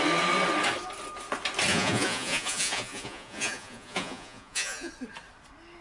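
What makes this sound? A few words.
bicycle trainer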